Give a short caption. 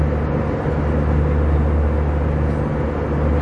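Airliner cabin noise.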